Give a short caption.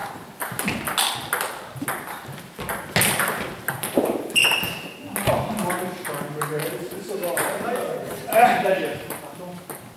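Table tennis balls clicking off rackets and tables in a rally, an irregular run of sharp ticks, with people talking in the background.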